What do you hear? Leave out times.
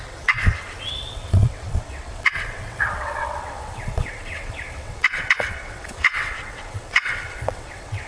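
Woodhaven THP Crystal pot call worked with a wooden striker, imitating a hen turkey: scattered single clucks and short yelp runs.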